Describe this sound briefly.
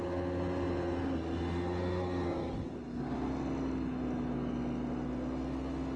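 Snowmobile engine running at a steady low idle.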